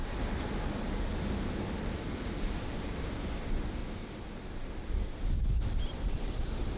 八瑤灣, Manzhou Township - On the coast
On the coast, Bird sound, Sound of the waves, Traffic sound
Manzhou Township, Pingtung County, Taiwan, 23 April, 11:01